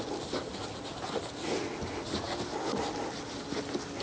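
A large microfibre drying towel being wiped and dragged over a car's painted side panels: soft, uneven rubbing and rustling of fabric on paint, with short scraping strokes.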